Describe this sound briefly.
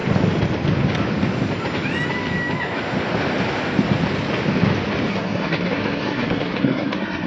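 Many distant fireworks going off at once across a city at midnight, a continuous rumble of overlapping pops and bangs.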